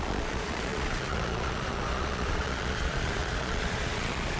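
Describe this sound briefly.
Brushless motors and propellers of a Blackout Mini H 4S FPV quadcopter, heard through its onboard camera: a loud whirring, with wind rushing over the microphone. The motor pitch rises and falls as the throttle changes.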